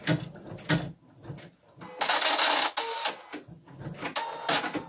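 Computerised embroidery machine (Husqvarna Viking Designer Diamond) after its steady stitching has stopped: a run of short mechanical clicks and brief whirs, with a longer motor whir carrying a steady whine about two seconds in.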